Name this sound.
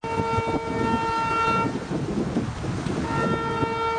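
train horn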